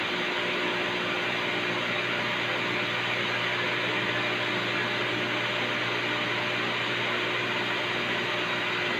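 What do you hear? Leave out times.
Steady hum of a running CNC vertical machining centre, with several steady tones over a noisy background.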